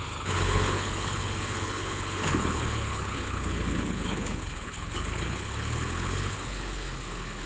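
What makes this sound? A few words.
tractor engine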